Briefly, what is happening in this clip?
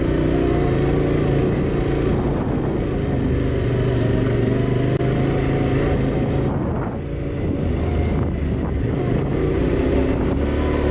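Yamaha Tenere 700's parallel-twin engine running under way, its pitch rising and falling with the throttle.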